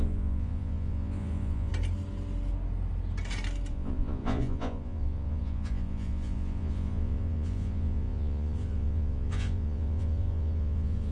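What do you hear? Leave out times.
Volvo EWR150E wheeled excavator's diesel engine running steadily.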